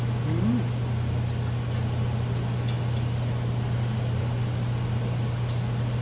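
Steady low hum of a restaurant's table-grill extraction fan, with faint clicks of chopsticks and dishes. A loud rising tone starts near the end.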